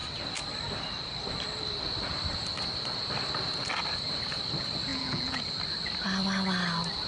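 A steady, high-pitched insect trill runs throughout. Two sharp clicks, about half a second in and midway, come as cooked mantis shrimp shells are broken open by hand. Near the end there is a short hummed voice sound, the loudest moment.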